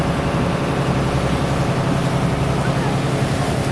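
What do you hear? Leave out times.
A passenger boat's engine running steadily, a low even hum, over the rush of water along the hull.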